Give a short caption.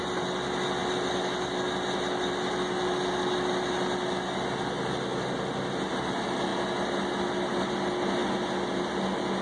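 Trailer-mounted wood grinder's engine idling steadily, a constant hum with no material being fed in.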